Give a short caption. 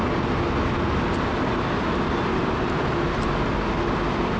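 Steady, even background noise with a faint low hum running under it, and a couple of faint ticks.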